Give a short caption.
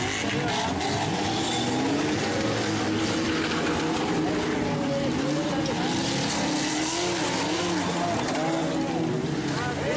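Several unmodified stock cars racing together on a dirt track, their engines running hard in a dense mix of pitches that rise and fall as the drivers rev and lift off.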